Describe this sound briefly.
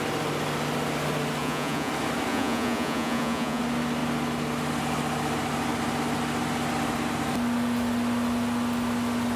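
Cummins VTA-1710 V12 diesel engine of a 500 kW generator set running at a steady speed.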